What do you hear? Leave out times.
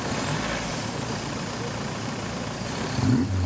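Off-road 4x4's engine running under load as it climbs a steep muddy slope.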